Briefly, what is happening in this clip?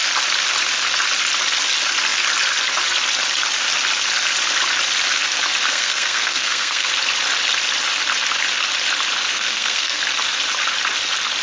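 Pork rib pieces frying in hot oil in a frying pan: a steady, loud sizzle that starts suddenly as the meat goes into the oil.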